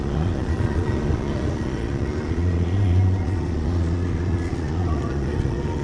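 Steady low mechanical drone of a background machine, with a constant hum that swells a little about halfway through, and a few faint small clicks.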